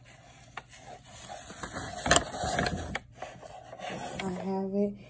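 A butcher-paper-wrapped mug rubbing and scraping as it is pushed into a mug press's heating element, with one sharp knock about two seconds in.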